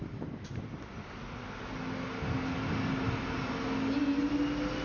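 City bus running close by, its engine note and a thin high whine rising slowly in pitch and growing louder as it gathers speed.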